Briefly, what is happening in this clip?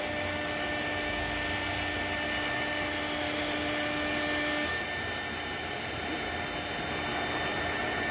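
2008 ShopSabre 4896 CNC router's 4 HP spindle cutting a plastic sheet, a steady whine over a constant roar of machine noise.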